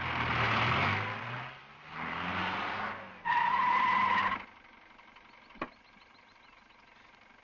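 Jeep driving up and stopping, its engine noise rising in pitch. About three seconds in, its horn gives one steady honk lasting about a second. A single sharp click follows about a second later.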